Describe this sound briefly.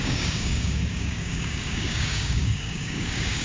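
Inter-island ferry under way at sea: a steady low engine rumble with spray rushing off the hull and wind buffeting the microphone, broken by irregular short splashes.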